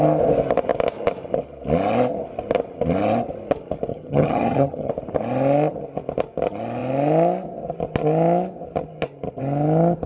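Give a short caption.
Stage 2 BMW M140i's turbocharged B58 straight-six, fitted with a downpipe and sports cat, revved repeatedly at a standstill.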